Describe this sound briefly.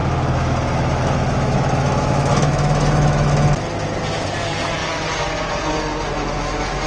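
New Holland TN70DA tractor's diesel engine running, heard from inside the cab while driving.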